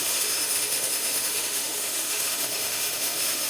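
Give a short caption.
Bandsaw running steadily while it cuts curves in a timber board.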